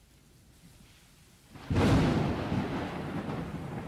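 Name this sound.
thunder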